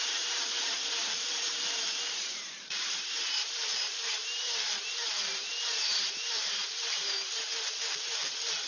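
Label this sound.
angle grinder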